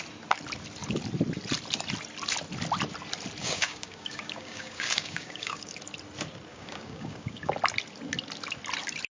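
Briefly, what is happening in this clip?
Water splashing and dripping as tomatoes, a carrot and a red onion are rinsed by hand in a basin of water, with many short splashes. After a short break, quieter small clicks of raw prawn shells being pulled off by hand.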